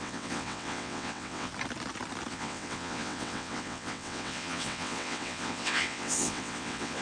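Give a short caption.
Squid and green-onion pancake sizzling steadily in oil on a round griddle.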